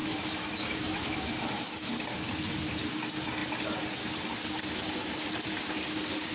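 Steady rain falling and pattering on a rooftop garden, with scattered drips and a few short, high chirps.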